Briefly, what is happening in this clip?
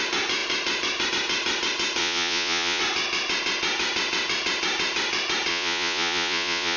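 VersaTron shockwave therapy handpiece firing against a dog's hip: a rapid, even train of loud sharp snaps from the electrohydraulic spark discharges delivering the treatment pulses, unbroken throughout.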